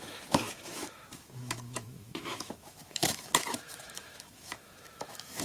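Cardboard shipping box being handled and turned over by hand: irregular scrapes, rustles and sharp taps of the cardboard.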